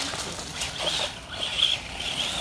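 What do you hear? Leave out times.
Electric radio-controlled buggy, a Tamiya Hotshot on a 540 motor, driving hard on loose dirt.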